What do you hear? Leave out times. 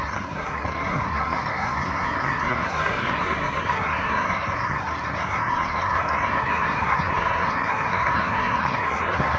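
Scania truck's diesel engine running steadily as the loaded truck pushes slowly through broken river ice.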